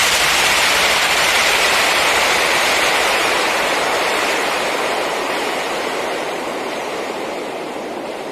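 Steady rushing of creek water, fading out gradually until it is faint near the end.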